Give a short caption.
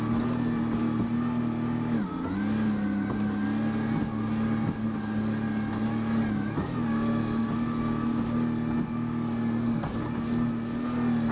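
Sea-Doo personal watercraft's engine running steadily at speed.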